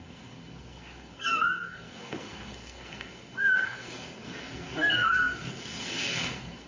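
A young kitten mewing three times: short, high-pitched mews, the first and last sliding down slightly in pitch. A soft rustle follows near the end.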